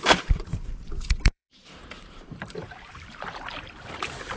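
Knocks and clunks of a cast net being handled in the bottom of a small boat, its weighted edge knocking against the hull. The sound cuts off abruptly about one and a half seconds in, then gives way to quieter water and wind noise with scattered light knocks.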